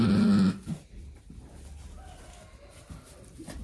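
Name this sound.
goat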